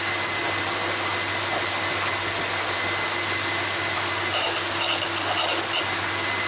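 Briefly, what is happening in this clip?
A vacuum cleaner runs steadily with a constant whine, sucking dust at the slot being cut in a composite fuselage.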